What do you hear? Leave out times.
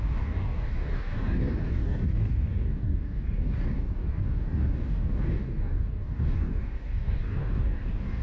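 Wind rushing over a GoPro microphone on a paraglider in flight: a loud, steady rush of airflow.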